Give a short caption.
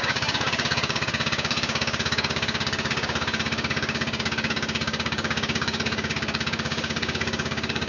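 Small boat's engine running steadily at speed, a loud, rattling drone.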